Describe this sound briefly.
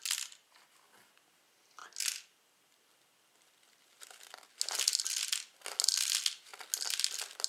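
Steel BBs rattling and clinking as they are poured from a small plastic container into the BB gun's loading port, in two stretches of rattling with a short quiet gap between them.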